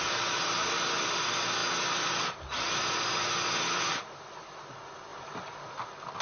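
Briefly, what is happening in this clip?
Electric drain-cleaning machine running steadily, spinning a flexible shaft fed into a blocked floor drain. It dips briefly.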